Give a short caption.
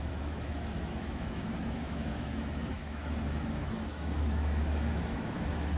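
Street ambience: a low rumble on the microphone that comes and goes, with traffic on the road.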